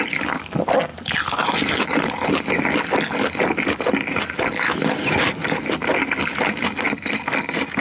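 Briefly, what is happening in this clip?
Close-miked eating sounds of fried noodles being slurped and chewed: wet mouth noises and many small, irregular clicks and smacks following one another.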